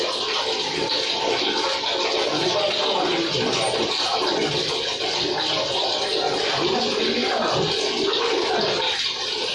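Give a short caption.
Water running and splashing in a tiled shower stall as it is being cleaned, a steady rushing with small irregular changes.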